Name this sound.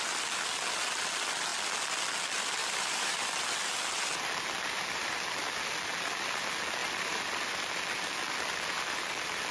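rain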